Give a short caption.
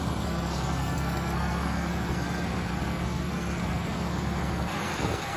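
Farm tractor engine running steadily as the tractor is driven over gravel.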